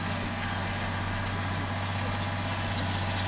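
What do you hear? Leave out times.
Tractor engine running steadily, heard from inside the cab while it tows a round-bale feeder.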